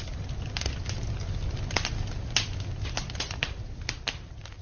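Wood campfire crackling, with irregular sharp pops over a low steady rumble of the flames.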